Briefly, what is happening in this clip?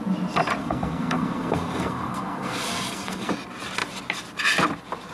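Pages of a hardback book being turned by hand: paper rustling and flicking.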